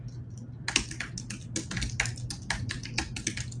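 Typing on a computer keyboard: a quick run of key clicks starting about a second in.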